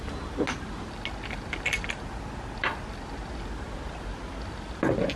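Light clicks and taps of a glass bottle of dry oil being handled and opened, a few scattered strokes with a short cluster about two seconds in, then a louder knock near the end.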